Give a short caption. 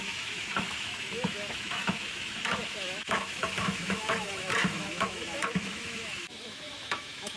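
Food sizzling as it fries, with a utensil stirring it and scraping and knocking against the pan at irregular moments.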